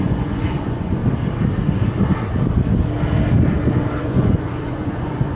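Wind buffeting the microphone, over the steady hum of an approaching GO Transit MP40PH-3C diesel locomotive.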